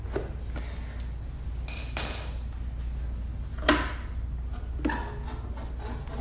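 Slip-on exhaust muffler being twisted and worked off the header pipe: scattered metal clinks and scrapes, the loudest a short bright metallic ring about one and a half seconds in, with another sharp clink about three and a half seconds in.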